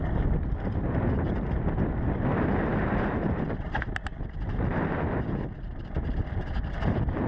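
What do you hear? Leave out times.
GT DHi downhill mountain bike ridden fast down gravel and dirt trail, heard from an onboard camera.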